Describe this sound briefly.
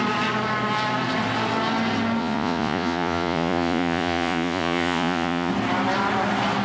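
Several four-cylinder mini stock race cars' engines running together at racing speed, their pitches overlapping and rising and falling as the cars come off and back on the throttle through the turns.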